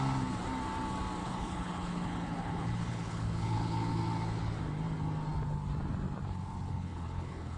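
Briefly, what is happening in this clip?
Small motorcycle engine running under way, heard from the bike itself.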